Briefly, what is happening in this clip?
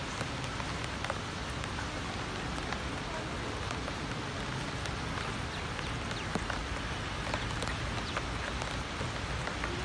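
Heavy rain falling steadily, with many sharp ticks of drops striking close by.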